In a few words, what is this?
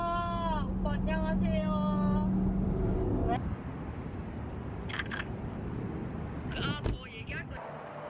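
car interior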